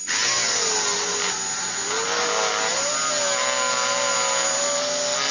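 Handheld rotary tool starting up a moment in and running, spinning a headless nail in its chuck against a plastic crossbow-bolt shaft. Its motor whine wavers in pitch as the shaft is pressed on. The friction heats the nail to melt the plastic onto it.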